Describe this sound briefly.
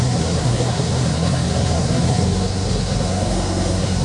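2015 Ford Mustang EcoBoost's 2.3-litre turbocharged four-cylinder starting from cold through a Magnaflow Street series cat-back exhaust. After a few faint clicks.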